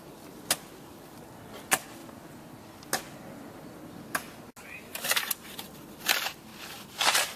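Footsteps of someone walking over forest ground: a sharp step about once a second, then three louder, longer steps in the second half.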